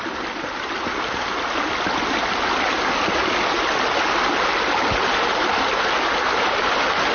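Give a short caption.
Pool water features splashing.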